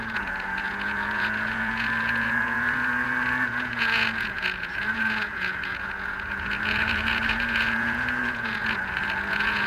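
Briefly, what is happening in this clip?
Citroën AX GTi Group N rally car's four-cylinder engine heard from inside the cabin at full stage pace, its pitch climbing under acceleration and dropping sharply again and again as the driver changes gear and lifts for corners.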